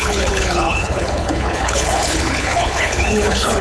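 Water spraying from a hand-pumped sprinkler head and splashing onto a tray of wet sand and pooled water, with faint children's voices behind it.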